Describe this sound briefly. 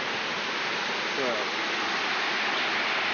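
Water pouring over a low weir across a creek, a steady, unbroken rushing.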